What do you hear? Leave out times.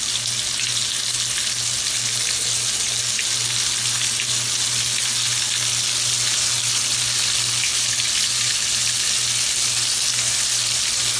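Breaded shrimp frying in hot oil in a cast-iron skillet: a crackling sizzle that grows steadily louder as more shrimp go into the oil.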